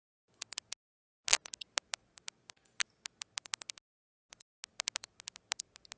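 A run of small sharp clicks, irregular at several per second, coming in bursts with dead-silent gaps between them.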